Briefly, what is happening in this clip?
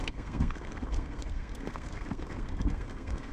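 A Specialized Turbo Levo e-mountain bike being ridden over a dirt trail: tyres rolling and the bike rattling steadily over the bumps, with a constant low rumble.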